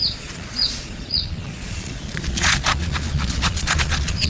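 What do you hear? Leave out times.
A small knife cutting and scraping into the flesh of a halved jackfruit, giving scattered clicks and scrapes over a low rumble.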